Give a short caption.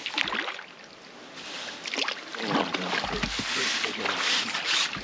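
Irregular bursts of splashing, rustling and knocking as a netted fish is handled in a landing net and among the tackle at the water's edge.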